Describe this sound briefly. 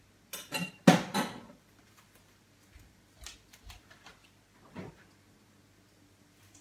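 Kitchenware handling.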